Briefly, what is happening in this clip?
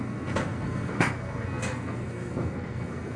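Forklift working at a trailer: a steady engine hum with several sharp knocks and clatters as its forks meet the trailer's wooden floor.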